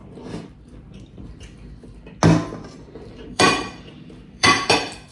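Forks clinking against plates during a meal: four short, sharp clinks with a brief metallic ring in the second half, two of them close together near the end.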